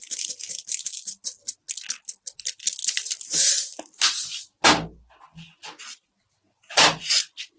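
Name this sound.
spatula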